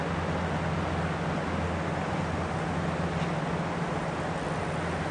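Agusta A109E Power twin-engine helicopter running on the ground with its main rotor turning: a steady drone with a constant low hum under it.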